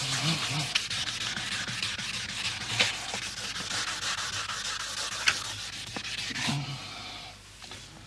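Hand sanding of a stucco marble (scagliola) surface: quick, irregular rubbing strokes of abrasive on the hardened gypsum, dying away about six and a half seconds in.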